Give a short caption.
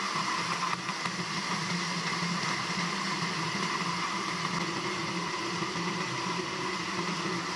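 Electric countertop blender running steadily at high speed, its motor whining as the blades churn chopped chilies, shallots, garlic and water into a smooth spice paste.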